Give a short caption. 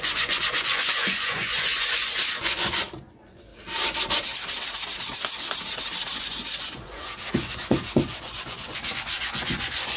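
Hand sanding of a small speaker cabinet's painted surface with sandpaper.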